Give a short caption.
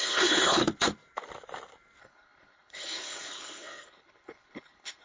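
Cordless drill-driver driving screws into pine boards.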